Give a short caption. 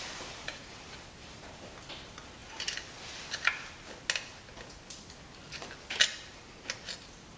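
Screwdriver clicking and scraping against the metal water pump parts of a Yamaha outboard jet lower unit as the old impeller is pried up off the drive shaft. Scattered, irregular clicks.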